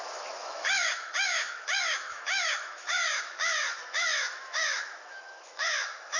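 Crow cawing: a rapid run of harsh, evenly spaced caws, about two a second, starting about half a second in, over a steady background hiss.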